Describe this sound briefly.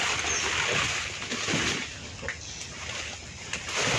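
Dry banana leaves rustling and crackling as they are pulled off a leaf-thatched shelter, with many short sharp snaps.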